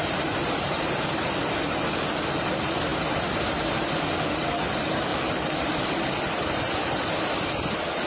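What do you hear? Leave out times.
Landslide of mine spoil and mud sliding into a flooded pit: a steady rushing rumble that holds at much the same level throughout.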